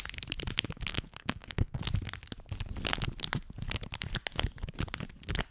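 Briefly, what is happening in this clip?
A small printed paper packet wrapper being crinkled, rubbed and scratched by fingers very close to a microphone. It makes a dense, irregular run of sharp crackles and clicks.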